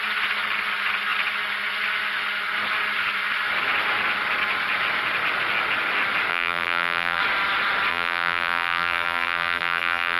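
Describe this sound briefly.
Steady loud whir of a DJI F550 hexacopter's motors and propellers, picked up by the camera riding on it in flight.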